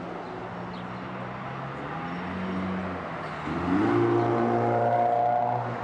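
A motor vehicle's engine running in street traffic, its pitch rising as it accelerates about three and a half seconds in and loudest for the two seconds after, over the hiss of passing traffic.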